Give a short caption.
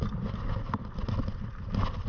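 Steady low wind rumble buffeting the microphone, with scattered rattles and knocks from the bike, while riding downhill over a rough trail.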